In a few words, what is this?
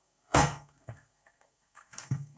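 vacuum cleaner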